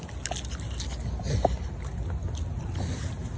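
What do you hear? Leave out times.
Young cane corso x presa canario dog gnawing a wooden stick: sharp cracks and clicks of teeth on wood.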